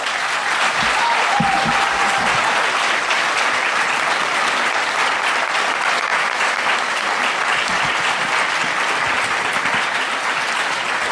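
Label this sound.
applause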